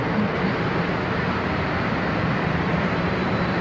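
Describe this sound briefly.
City street traffic: a steady, dense wash of vehicle engines and road noise.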